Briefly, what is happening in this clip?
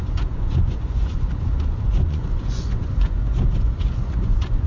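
Steady low rumble of a car driving on a snow-covered road, heard from inside the cabin, with irregular light knocks and clicks.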